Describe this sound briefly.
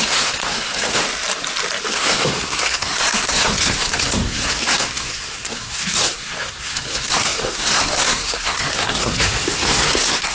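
Goats pulling and chewing leaves off fresh leafy fodder branches in a wooden rack, the leaves rustling and crackling irregularly.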